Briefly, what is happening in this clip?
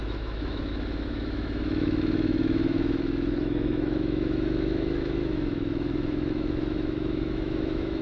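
Honda 750X DCT motorcycle's parallel-twin engine running while riding along the road.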